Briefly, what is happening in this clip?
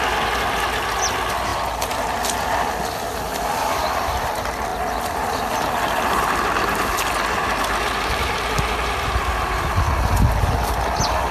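Electric motor and geared drivetrain of a scale RC crawler truck whining, rising and falling with the throttle as it pulls a loaded trailer.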